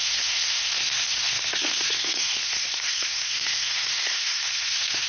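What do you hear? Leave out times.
Marinated chicken thighs sizzling in a wide shallow pan over a wood campfire: a steady high hiss with frequent small pops and spits.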